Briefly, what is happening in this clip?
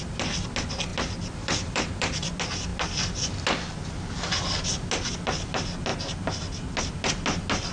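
Chalk writing on a blackboard: many sharp taps of the chalk against the board, with short scratchy strokes in between, over a steady low room hum.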